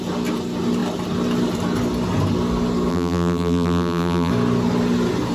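Midea top-load washing machine spinning its drum on the rinse cycle: a steady machine hum with water swishing in the tub.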